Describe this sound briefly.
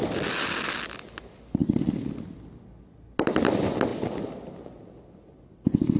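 A 36-shot, 500 g consumer firework cake firing volley after volley.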